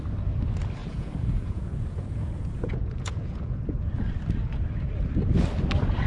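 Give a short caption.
Wind buffeting an action camera's microphone on a kayak at sea, with water lapping at the hull and occasional sharp clicks.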